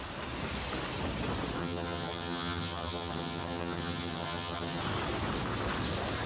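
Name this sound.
wind noise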